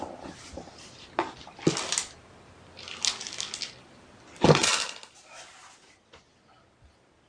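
Several short bursts of crinkly rustling with a few sharp knocks. The loudest comes about four and a half seconds in, together with a dull thump.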